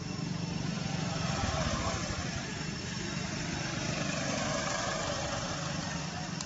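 A motor vehicle, likely a motorbike, passing on the road, its engine noise swelling about half a second in and fading again near the end.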